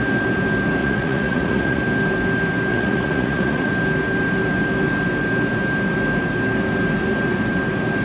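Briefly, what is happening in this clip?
Steady machinery hum of a commercial kitchen, with a constant high-pitched whine over an even rushing noise.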